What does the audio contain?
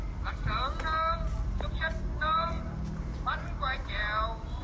Speech > Solo speech
Man sell food say 'Nem nướng, lạc sườn nướng, xúc xích nướng, bánh quai chèo, bánh quặn, bánh lỗ tai heo, bánh con nuôi, bánh lộn xộn, kẹo mè, kẹo dâu lê cô bác ơi!'. Record use iPhone 7 Plus smart phone 2025.12.02 12:35
man, food, business, male, sell, viet, voice